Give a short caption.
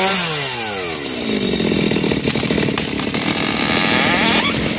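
Two-stroke Stihl chainsaw cutting through a ketapang tree trunk at full throttle, its engine note dipping briefly under load.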